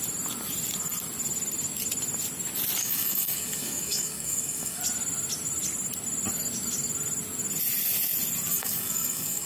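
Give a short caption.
Flat steel bar knocking rapidly against the thick root base of a Ficus microcarpa bonsai to split the overgrown roots.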